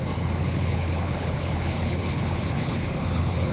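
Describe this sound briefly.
Kubota rice combine harvester running steadily as it works through a standing rice crop, an even low engine sound.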